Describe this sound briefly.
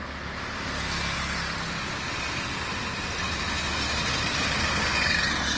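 Road traffic passing on a paved highway.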